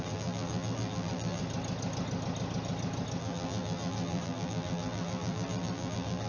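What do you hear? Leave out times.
1972 VW Beetle's air-cooled flat-four engine idling with a misfire, a light popping running through the steady idle.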